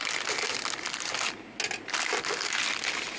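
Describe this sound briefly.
Clear plastic zip bag of small metal fittings crinkling as it is handled, in two spells with a short pause between them.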